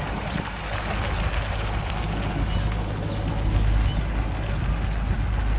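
Motorcycle taxi's engine running steadily underway, with wind rushing over the microphone; the sound grows gradually louder over the seconds.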